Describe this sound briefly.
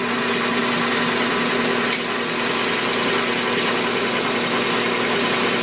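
Benchtop drill press running and boring a hole into a section of birch log.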